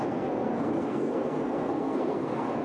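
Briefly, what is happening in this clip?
700 series Shinkansen train arriving at the platform, its cars rolling past with a steady, even rolling noise.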